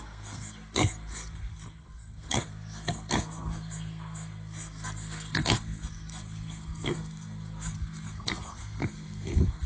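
Piglets grunting in short, separate grunts, about ten of them at uneven intervals, over a steady low hum.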